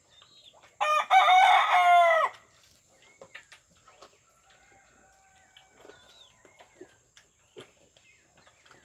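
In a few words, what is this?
rooster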